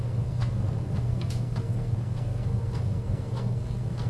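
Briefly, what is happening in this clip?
A person chewing roasted asparagus, with faint irregular clicks scattered through, over a steady low hum.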